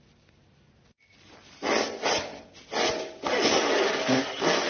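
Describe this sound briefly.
A person blowing their nose into a tissue, several times.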